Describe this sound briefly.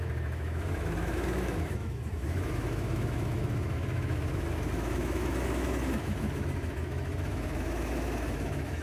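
Diesel engine of a 2016 Autocar garbage truck with an Amrep front-loader body running steadily.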